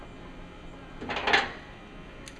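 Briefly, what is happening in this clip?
Hand tools and metal parts being handled while a motorcycle exhaust mounting bracket is bolted on: a few faint clicks.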